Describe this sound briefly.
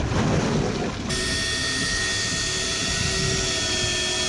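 Boat running under way, engine noise mixed with rushing water and wind.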